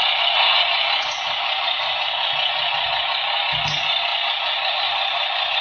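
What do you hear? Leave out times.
Simulated truck engine running, played by the sound module through the Star 266 model's small loudspeaker, thin and tinny with no bass.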